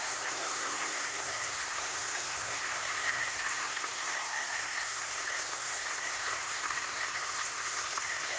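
Hummer H1's engine idling steadily.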